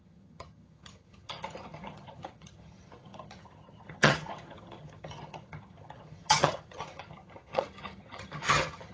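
A Sizzix die-cutting machine feeding a sandwich of plastic cutting plates and circle dies through its rollers to cut circles from stamped card stock. The plates clack and knock irregularly, with a few sharp loud knocks about four seconds in and again in the second half.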